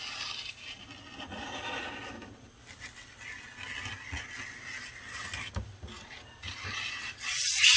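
Squeeze bottle of glitter glue being drawn along paper edges, the nozzle faintly scraping the paper. Near the end the bottle sputters loudly as air spits out with the glue, a terrible noise.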